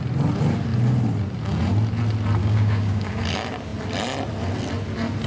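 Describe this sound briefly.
Lowered old Japanese sedan with a loud straight-piped exhaust, its engine rumbling low as it rolls slowly, the note rising and falling a little with the throttle.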